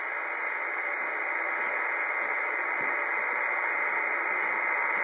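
Shortwave band noise, a steady static hiss from the Yaesu FT-1000MP Mark V's receiver with no station transmitting on the frequency. The hiss is held to the receiver's narrow voice passband and grows slightly louder.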